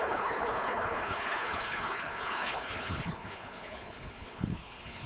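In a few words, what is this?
propeller aircraft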